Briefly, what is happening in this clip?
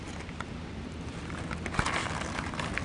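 Dry fallen leaves and twigs rustling and crackling in short spells.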